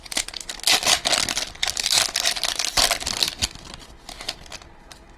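A foil trading-card pack wrapper being torn open and crinkled by hand. The crackling is loudest from about a half to three and a half seconds in, then softer.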